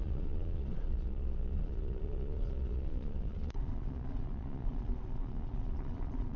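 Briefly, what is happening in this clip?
Bus engine and road rumble heard from inside the moving cabin, steady and loud.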